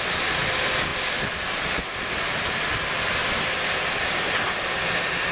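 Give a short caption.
Steady drone of seed corn harvesting machinery, the engines of the corn picker and tractors in the field.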